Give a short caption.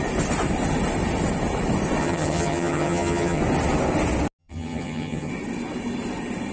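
Coromandel Express passenger train running at speed, heard from on board: a steady rumble and rattle of wheels on the rails.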